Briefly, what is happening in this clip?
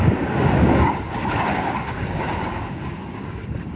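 Blue Angels F/A-18 Super Hornet jet flying past.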